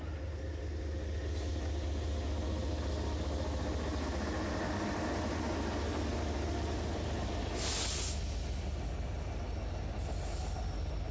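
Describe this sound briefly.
Several Norfolk Southern diesel-electric locomotives running elephant style, the Savannah & Atlanta heritage unit among them, passing close by, with a heavy engine rumble.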